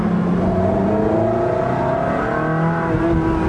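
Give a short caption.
Ferrari 360 Spider's V8 engine idling steadily.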